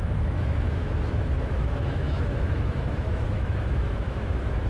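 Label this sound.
ambient noise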